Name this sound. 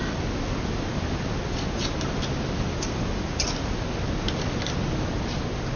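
bicycle hub parts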